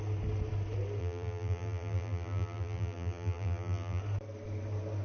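Steady low electrical-sounding hum with a few faint steady tones above it, broken by a short louder sound about four and a half seconds in.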